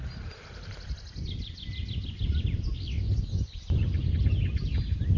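A songbird singing a rapid series of short, falling high notes, starting about a second in. Beneath it a low rumble swells louder partway through.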